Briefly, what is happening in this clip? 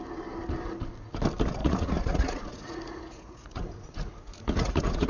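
Mountain bike juddering down stone steps and a rough dirt trail: bursts of rapid clattering and rattling from the frame, fork and chain as the wheels drop over the steps, with quieter rolling stretches in between.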